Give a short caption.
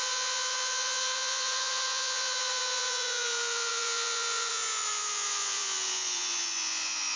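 Hilda MD13 350 W rotary tool's brushed motor switched on and running free with no load, a high whine.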